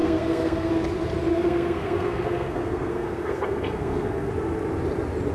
Brands Hatch GP Circuit, West Kingsdown, Longfield, UK - WSB 1998 ... Supersports 600 ... FP 3 ...
WSB 1998 ... Supersports 600 ... FP3 ... one point stereo to minidisk ... correct day ... optional time ...